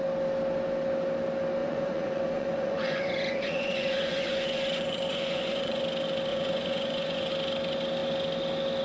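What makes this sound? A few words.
milling machine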